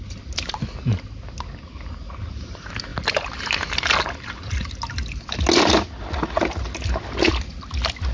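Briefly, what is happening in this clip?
Shallow stream water splashing and sloshing as bare hands scoop up handfuls of freshwater snails, with water trickling off the cupped hands and scattered short clicks.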